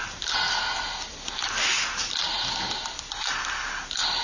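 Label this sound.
breathing device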